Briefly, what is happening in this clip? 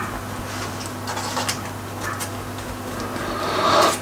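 Soft handling sounds as hands pinch and press the edges of puff pastry together on baking paper.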